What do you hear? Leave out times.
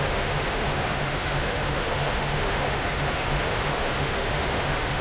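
A steady recording of rain, an even hiss of falling water that does not change, with a few faint steady hum tones beneath it.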